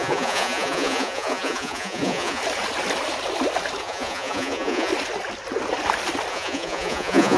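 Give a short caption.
Shallow seawater sloshing and splashing around feet wading over slippery submerged rocks, with small waves washing against the rocky shore.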